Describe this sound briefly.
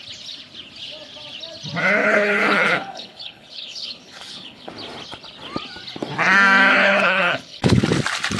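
Young goats bleating.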